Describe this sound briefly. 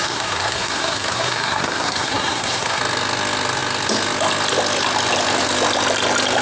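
Cannular Duofiller can filler test-run with water after reassembly: water pours steadily from its two fill tubes into a bucket over a steady hum. A few sharp clicks.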